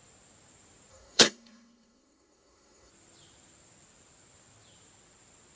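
A single sharp air-rifle shot about a second in: the shot that hits the squirrel, which falls. It leaves a short low ring, and the recording cuts to dead silence for about a second. A steady high insect drone runs under it.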